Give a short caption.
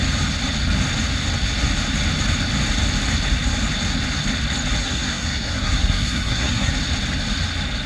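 Steady wind rush on the microphone over the drone of a moving vehicle's engine while riding along a road.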